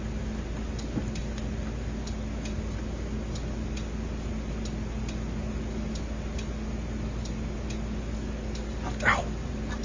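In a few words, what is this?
fence energizer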